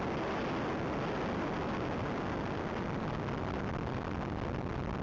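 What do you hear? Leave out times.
Top Fuel dragster heard from inside the cockpit: a loud, unbroken mix of engine and rushing air.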